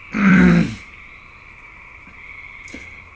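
A man's short grunt, about half a second long, with its pitch falling away at the end. After it there is only a faint steady high tone, with a small click about three seconds in.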